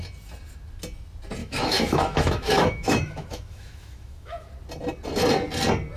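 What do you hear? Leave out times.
Stainless steel long-tube exhaust header being worked up into the engine bay from below: irregular scraping and clanking of the metal tubes against the engine and chassis, with a few knocks that ring briefly.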